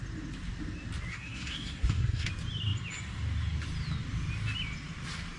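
Birds chirping in short, bending calls, over a low rumble that is loudest about one and a half seconds in.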